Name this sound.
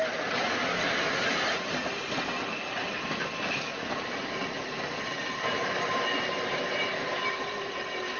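tram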